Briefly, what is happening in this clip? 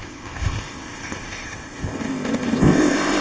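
Yamaha YZ125 two-stroke single-cylinder engine revving hard, its pitch climbing and dropping again and again as the throttle is opened and shut through the gears. Heard from a helmet camera with steady wind noise and occasional low thumps over the bumps.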